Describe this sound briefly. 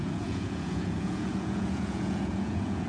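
A field of stock car engines running together as they lap the track, a loud, steady drone with no breaks.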